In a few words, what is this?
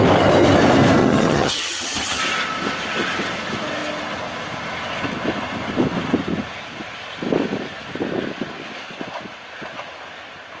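passenger train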